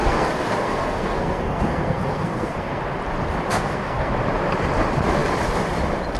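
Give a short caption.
A steady outdoor hiss.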